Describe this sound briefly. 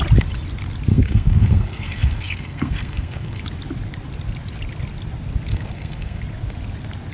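Small live fish flapping and splashing in a plastic basin of shallow water, in irregular clusters of splashes and slaps.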